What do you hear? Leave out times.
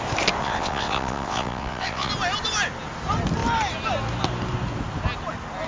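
Scattered shouts and calls from players and sideline spectators at a youth soccer game as play goes in near the goal, with wind rumbling on the microphone underneath.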